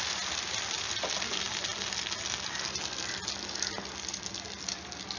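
Egg-soaked bread slice frying in butter on a hot flat griddle (tawa), a steady loud sizzle with fine crackles.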